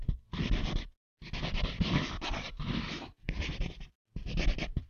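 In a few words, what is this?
pencil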